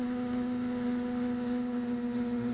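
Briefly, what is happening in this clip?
Electric motors and propellers of a small foam tricopter in flight, heard from the camera on board.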